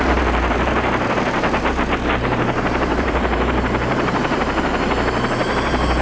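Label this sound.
sound design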